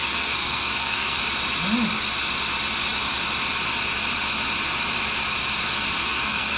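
1942 Cincinnati No. 2 tool and cutter grinder running steadily, its motor and wheel spindle giving an even whirring hum with no change in pitch.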